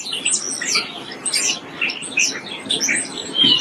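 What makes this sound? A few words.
birds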